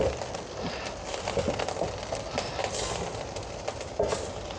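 Spatula stirring fried rice in a metal pan over high heat, with short scrapes and knocks against the pan about once a second over a steady sizzle.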